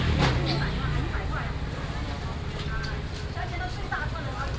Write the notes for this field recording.
Walking in the traditional market, traffic sound